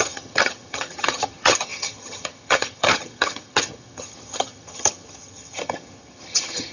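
A deck of oracle cards being shuffled by hand: irregular soft card flicks and slaps, about two a second.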